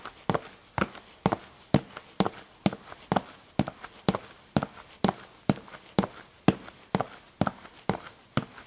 Sound effects > Human sounds and actions
footsteps, tile, fast walk
tile, foley